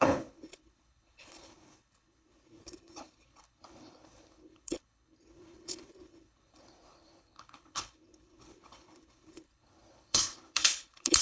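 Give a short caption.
Handling noise of a small diecast model airplane being turned over in the fingers: quiet rubbing broken by a handful of sharp clicks and taps as its parts knock against fingers and a plastic stand.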